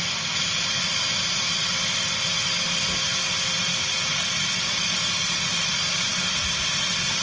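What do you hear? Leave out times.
Household vacuum cleaner running steadily, drawing air through the vacuum bed of a homemade vacuum former and holding the heat-softened plastic sheet down on the mould while it cools.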